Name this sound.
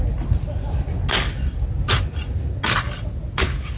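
vegetable picking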